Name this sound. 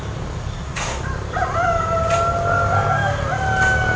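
rooster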